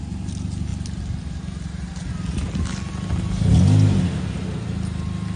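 Mazda3 sedan's engine idling steadily, with one brief rev that rises and falls about three and a half seconds in.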